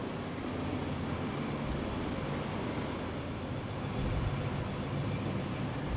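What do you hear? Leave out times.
An engine running steadily, with no sharp knocks or bangs, as heavy machinery works.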